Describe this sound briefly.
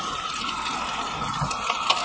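Bacon sizzling and spitting in a cast-iron skillet over a vintage Coleman 502 gasoline camp stove, a steady frying hiss with small pops.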